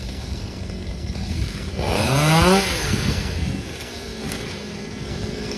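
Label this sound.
chainsaw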